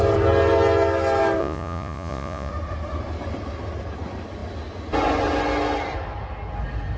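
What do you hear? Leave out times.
Diesel freight locomotive air horns sounding a series of long and short blasts, one blast dropping in pitch as the locomotive passes, over the low rumble of the locomotives and rolling train.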